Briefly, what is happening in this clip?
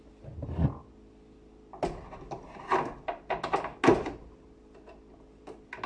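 Kitchen counter clatter: irregular knocks, thuds and scrapes of an electric kettle, a mug and other things being handled and set down, in several separate bursts.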